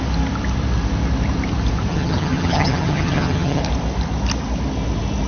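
Pond water sloshing with a few small splashes and slurps as koi feed at the surface from a hand, over a steady low rumble.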